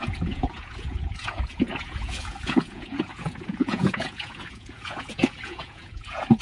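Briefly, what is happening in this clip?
Water splashing and sloshing around a small wooden fishing boat, with many irregular drips, clicks and knocks.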